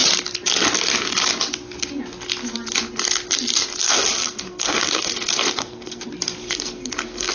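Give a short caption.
Foil wrappers of trading-card packs crinkling in repeated short bursts as they are handled and opened.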